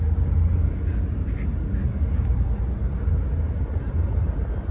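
Steady low rumble of a car and street traffic, heard from inside the car's cabin.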